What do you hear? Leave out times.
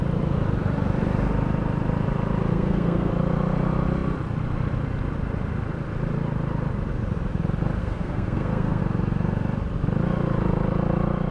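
Motorcycle engine running on the move.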